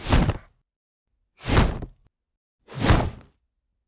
Sound effects > Human sounds and actions
custom heavy whoosh punch kick thud impact sound 10022025
bradmyers, karate, combat, big, bodyfall, whoosh, fighting, knockout, fight, impact, TMNT, punch, kick, heavy, maritalarts, fighter, thud, intense, battle, close, hit, jeffshiffman, kicking, nick, melee, attack, boxing, kung-fu, brawl